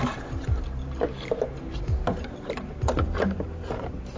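Scattered light plastic clicks and knocks, about half a dozen: a Noble TAS LED tail light's wiring connector being plugged into the car's harness and the tail light housing being set back into its opening in the body.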